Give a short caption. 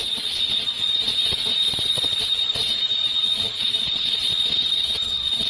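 Ultrasonic lace sewing machine running as fabric feeds through, giving a steady high-pitched whine with irregular light clicks.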